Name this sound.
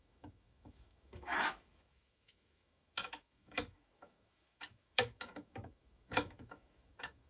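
metal parts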